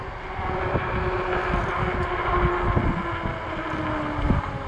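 Electric fat-tire bike's hub motor whining steadily, dropping slowly in pitch near the end as the bike slows, over a low rumble of wind on the microphone and tyres on pavement, with a few light knocks.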